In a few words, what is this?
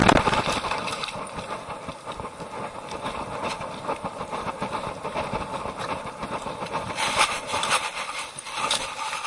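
dog running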